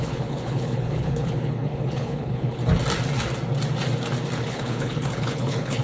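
Whole green beans being handled and dropped into a cooking pot: faint light clicks and rustles, with one clearer knock about two and a half seconds in, over a steady low kitchen hum.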